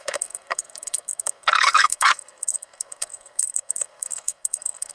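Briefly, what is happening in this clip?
Irregular small clicks, snaps and scrapes as a thin pry tool works along the edge of a first-generation iPad's front glass, popping the screen's retaining clips loose.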